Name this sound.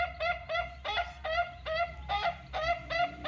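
fowl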